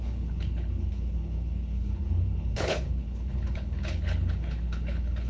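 Hands handling things at a table: scattered light clicks and taps, with a short louder scraping swish about two and a half seconds in, over a steady low hum.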